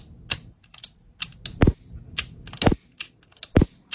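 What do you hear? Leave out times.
Metal clicks of a Taurus Model 84 revolver's action being worked by hand. A run of light clicks comes first.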